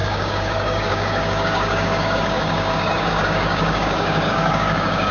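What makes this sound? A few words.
tractor engine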